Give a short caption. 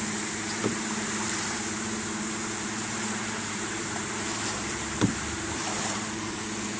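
A steady motor hum holding one pitch, over an even hiss.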